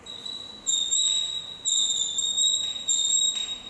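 Chalk squeaking against a chalkboard while a word is written: several short, high, thin squeals in a row that stop shortly before the end.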